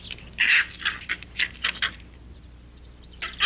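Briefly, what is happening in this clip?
Fox pups squeaking and chirping as they tussle at play: short high calls in quick bunches, several times over, over a faint steady hum.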